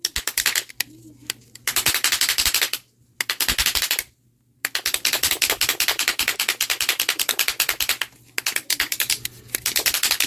Sound effects > Other
TOONShake-Samsung Galaxy Smartphone, CU Teeth Chattering Nicholas Judy TDC
Teeth chattering. Recorded at Dollar Tree.
Phone-recording, teeth, chatter